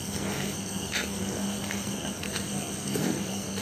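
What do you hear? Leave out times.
Night insects trilling steadily in the background, over a low steady hum, with a few faint clicks.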